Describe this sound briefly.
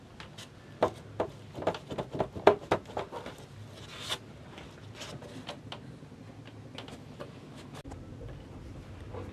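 Hands shaping cookie dough.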